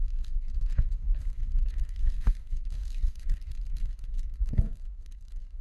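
Microphone of an action camera on a running husky's back: a loud, steady low rumble of wind and jostling, with scattered crackles and knocks of snow and fur brushing the camera, and a short dull thump about four and a half seconds in.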